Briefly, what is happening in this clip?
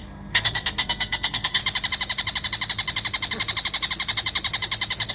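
Oriental dollarbird (tengkek buto) calling in a long, fast run of rapidly repeated notes.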